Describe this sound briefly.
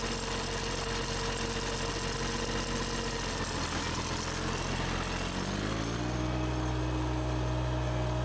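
John Deere 750 compact tractor's three-cylinder diesel engine running steadily as the loader works.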